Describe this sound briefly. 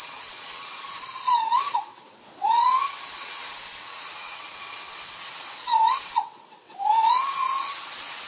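Steam locomotive whistle sounding a series of long blasts.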